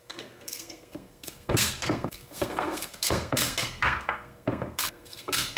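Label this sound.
wrench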